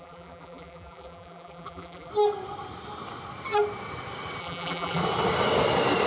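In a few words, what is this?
electric train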